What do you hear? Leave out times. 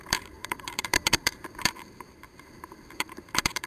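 Scooter riding noise picked up by an onboard camera's microphone: a steady low rush of wind and road noise, broken by irregular sharp crackles and knocks that come in clusters.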